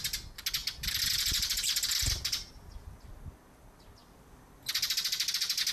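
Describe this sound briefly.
Eurasian tree sparrows chirping.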